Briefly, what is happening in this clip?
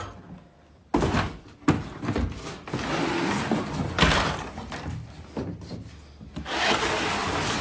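Quail cage parts and their packaging being unpacked by hand: a long run of irregular knocks, clatters and thuds.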